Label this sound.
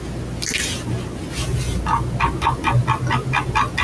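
computer mouse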